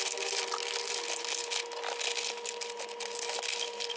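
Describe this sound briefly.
Rustling and crinkling as a padded quilted fabric bag is handled, over a faint steady hum.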